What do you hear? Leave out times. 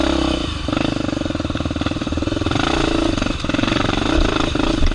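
Dirt bike engine running as the bike is ridden down a rough trail.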